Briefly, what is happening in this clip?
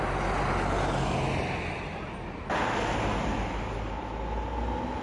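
Street ambience with cars passing on the road.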